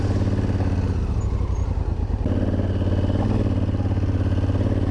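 Honda Africa Twin's parallel-twin engine running at low revs under light throttle on a rocky dirt track. The engine note dips briefly about one and a half seconds in and picks up again about a second later.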